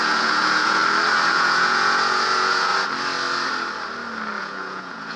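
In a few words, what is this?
car engine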